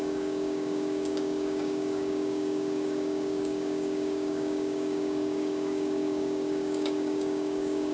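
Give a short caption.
Upright MRI scanner's gradient coils sounding during a sagittal T2-weighted imaging sequence.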